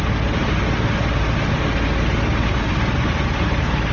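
Mini vortex mixer running with a plastic conical tube held down in its cup, shaking the sample: a steady mechanical whir, heaviest in the low end, without a break.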